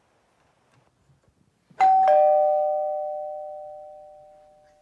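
Two-tone ding-dong doorbell chime: a higher note and then a lower note about a third of a second later, both ringing on and fading slowly over about three seconds.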